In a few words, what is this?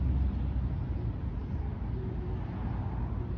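vehicle engine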